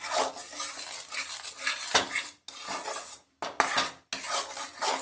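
Metal spatula stirring and scraping against a metal kadhai, mixing cream and powdered sugar, in irregular strokes with a few short pauses.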